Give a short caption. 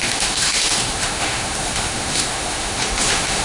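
Close-miked crunching and chewing of candy-coated peanut M&M's, with irregular crisp cracks throughout and the crinkle of the candy's wrapper being handled.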